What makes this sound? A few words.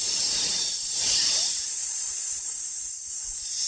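hiss sound effect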